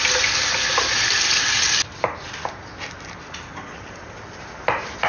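Meat frying in a pot, a steady sizzling hiss that cuts off suddenly about two seconds in. It is followed by a few sharp knocks of a utensil against the pot, two of them close together near the end.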